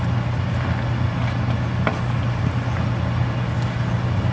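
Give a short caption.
A wooden spatula stirring simmering mung bean soup in a wide pan, with scattered clicks of the spatula against the pan, over a steady low hum.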